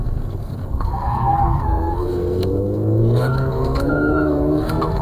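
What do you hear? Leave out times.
Car engine heard from inside the cabin during a cone slalom run, revving up again and again in rising pulls and dropping back between them, with brief tyre squeals and rattling clicks from the cabin.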